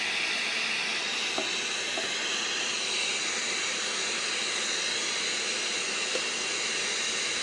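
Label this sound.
TV static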